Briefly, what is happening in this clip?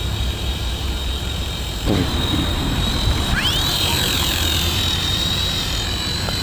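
Silverlite Spycam 2 coaxial micro RC helicopter's electric motors and rotors whining as it flies, a steady high whine that wavers slightly in pitch.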